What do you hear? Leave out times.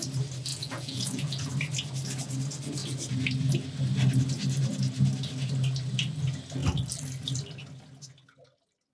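Old steel hatchet head being scrubbed by hand.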